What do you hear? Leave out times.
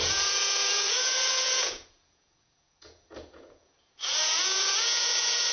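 Cordless drill-driver driving small M3 machine screws to fasten a battery-management board.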